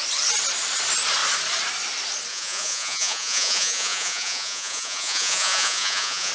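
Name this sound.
slot car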